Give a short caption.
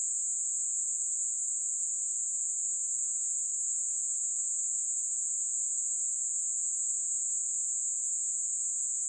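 A steady, high-pitched chorus of insects drones without a break.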